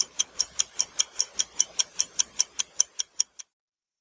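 Fast clock-like ticking, about five crisp ticks a second alternating slightly louder and softer, that cuts off suddenly near the end.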